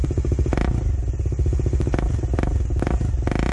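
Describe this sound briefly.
Kawasaki Dominar 400's single-cylinder engine idling through a newly fitted aftermarket slip-on muffler.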